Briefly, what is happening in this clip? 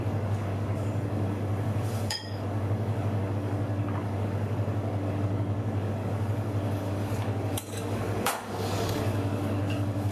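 A metal spoon clinks a few times against a stainless saucepan and ceramic bowl as crab meat is scooped out, over a steady low hum.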